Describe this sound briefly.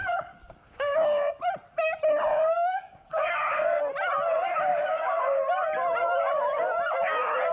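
A pack of beagles baying together in full cry while running a swamp rabbit, many voices overlapping.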